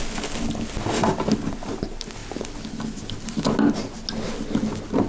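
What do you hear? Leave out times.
Screwdriver working the screws of a car's licence-plate lamp: faint, scattered small clicks and scrapes of metal on metal and plastic.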